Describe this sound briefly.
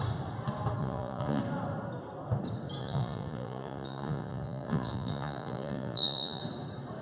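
A basketball being dribbled and bouncing on a gym floor during live play, with scattered short knocks and brief high squeaks of sneakers, over a steady murmur of spectators' and players' voices in a large gym.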